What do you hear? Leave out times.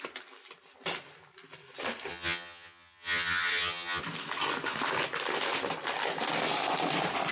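Paper rustling and crinkling as a wrapped package is opened.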